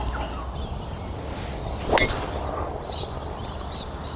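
A golf club strikes the ball on a tee shot: one sharp crack about two seconds in. Birds chirp faintly in the background afterwards.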